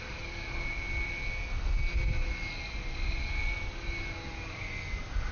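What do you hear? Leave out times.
Scorpion brushless motor and propeller of an RC flying wing whining in flight overhead, the pitch wavering up and down with throttle and distance, over a gusty low rumble of wind on the microphone. The pilot takes the motor's sound for a bad bearing.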